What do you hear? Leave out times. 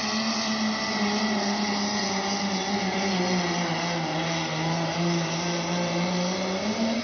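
Diesel pickup engine at full throttle pulling a weight-transfer sled, running loud and steady under heavy load.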